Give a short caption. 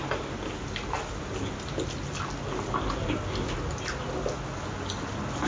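Close-miked chewing and wet mouth sounds of people eating egg biryani with their hands.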